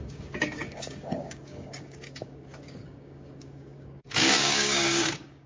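Light metal clinks and knocks as a turbocharger housing is handled into place. About four and a half seconds in, a cordless electric ratchet runs loudly for about a second, driving a bolt on the turbo.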